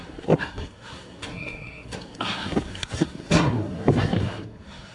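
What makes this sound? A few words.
parcel locker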